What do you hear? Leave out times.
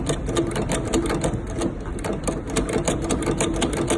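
Industrial sole-stitching sewing machine running at speed, a rapid, even clatter of needle strokes.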